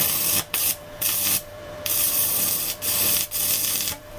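Stick-welding arc from an MMA 250 A inverter welder set to 250 amps, burning in loud stretches broken by several short gaps as the electrode blows a hole straight through thick steel box section. The arc stops about four seconds in.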